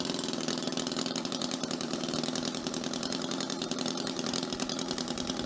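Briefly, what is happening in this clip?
Seal Major 30cc four-cylinder side-valve model petrol engine running steadily without a silencer, a raucous, even exhaust beat.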